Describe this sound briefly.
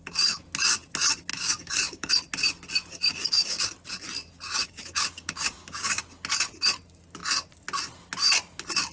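A hand tool scraping old paint and timber on a wooden boat's hull in short repeated strokes, some with a faint metallic ring.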